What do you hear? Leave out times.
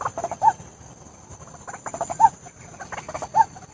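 White-breasted waterhen (ruak-ruak) calling in bursts of short, sharp, repeated notes, a recording used as a lure call to attract the bird.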